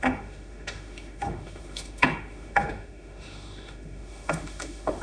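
Wooden spoon stirring a thick cheese sauce in an aluminium pot, knocking against the pot's side in scattered light taps, about seven in all.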